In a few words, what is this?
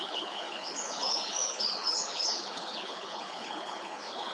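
songbird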